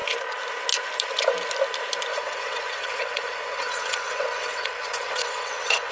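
Light clicks and taps from hands handling a 3D printer's frame and its aluminium bed plate, with one sharp click about a second in and another near the end, over a faint steady hum.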